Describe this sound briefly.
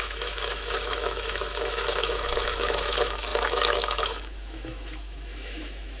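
Hot water poured from a kettle into an enamel pot holding bleach powder.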